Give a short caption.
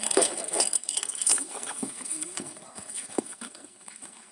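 Cardboard box being handled and opened.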